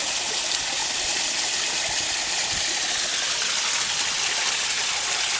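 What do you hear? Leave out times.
Small garden-pond waterfall spilling over stone into the pond, a steady, even rush of splashing water.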